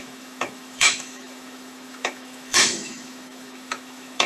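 A flat-blade screwdriver wedged into the case seam of a 1955 Johnson SeaHorse 5.5 outboard powerhead, its handle struck repeatedly to pop a plate off. There are sharp metallic taps, with two hard ringing blows about a second in and near three seconds in between lighter taps.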